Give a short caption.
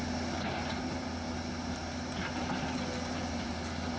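Hyundai crawler excavator's diesel engine running steadily as the bucket digs into rocky hillside soil.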